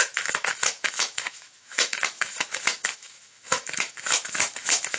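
A deck of tarot and oracle cards being shuffled by hand, in three short bursts of rapid clicks with brief pauses between.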